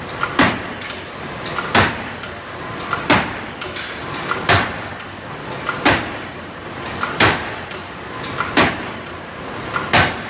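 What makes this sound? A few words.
forging hammer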